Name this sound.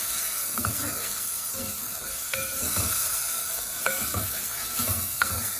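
frying food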